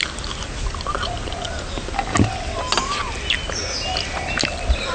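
A metal spoon clinking and scraping against bowls as curry is scooped out and served, giving a few sharp clicks spread over several seconds. Birds chirp in the background, with short arched calls about a second and a half apart.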